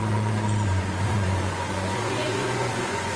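Lamborghini Veneno Roadster's V12 idling with a steady low hum as the car is edged slowly up a loading ramp, the note wavering slightly a couple of times.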